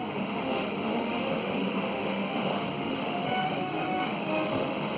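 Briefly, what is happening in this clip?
Suburban electric multiple-unit local train rolling along the platform: a steady, continuous running noise of wheels and carriages.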